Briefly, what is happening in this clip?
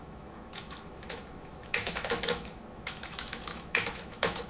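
Computer keyboard typing, faint.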